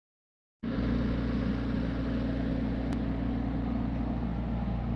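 Mini digger's engine running steadily at a constant speed. It starts abruptly about half a second in.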